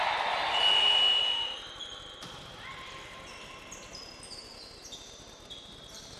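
Volleyball hall sound: a single steady whistle-like tone lasting about a second near the start over loud hall noise, then fainter court noise with brief high squeaks.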